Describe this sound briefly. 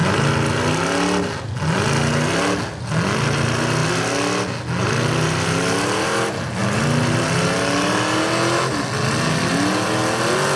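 Several demolition derby trucks' engines revving hard over and over.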